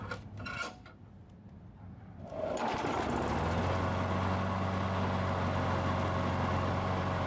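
Briggs & Stratton 158cc single-cylinder mower engine starting about two and a half seconds in, after a couple of short clicks, and then running steadily. This is the engine revived after five years dead.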